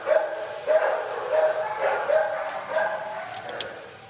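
Shelter kennel dog barking over and over, about one bark every two-thirds of a second, dying away about three seconds in; a few sharp clicks follow near the end.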